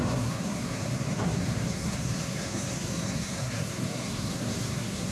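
Fire engine running steadily, a low even drone as it pumps water to the hoses, with a steady hiss of water spray from a hose nozzle driving smoke out of a compartment (hydraulic ventilation).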